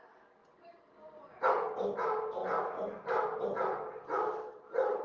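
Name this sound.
dog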